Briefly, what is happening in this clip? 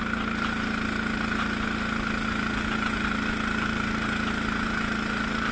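Allis-Chalmers HB-112 garden tractor engine running steadily while powering a 48-inch Sweepster rotary broom sweeping snow, with a steady high whine over the engine note.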